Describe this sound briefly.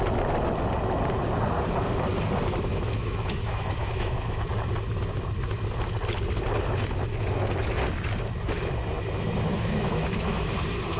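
Wind buffeting the microphone and mountain bike tyres rumbling over a dirt track on a descent, a steady loud rush.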